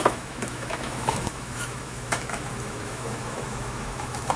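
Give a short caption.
Irregular light clicks and taps from handling a plug-in power adapter and its cable while plugging it in.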